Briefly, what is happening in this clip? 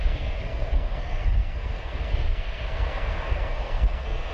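Airbus A321ceo airliner's CFM56 turbofan engines running.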